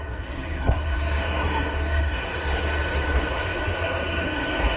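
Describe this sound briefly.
A sharp click.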